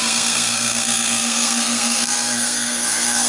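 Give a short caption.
Kobalt wet tile saw running under load as its blade cuts through a firebrick: a steady motor hum under a loud, continuous grinding hiss.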